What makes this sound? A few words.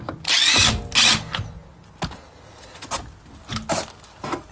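impact wrench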